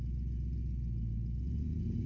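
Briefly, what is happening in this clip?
Supercharged Oldsmobile Cutlass engine accelerating hard, its pitch climbing again and again as it pulls through the gears.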